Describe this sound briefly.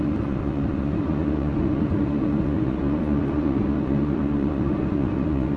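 Cabin noise of an Airbus A330-300 climbing after takeoff: a loud, steady rumble of jet engines and airflow heard inside the cabin.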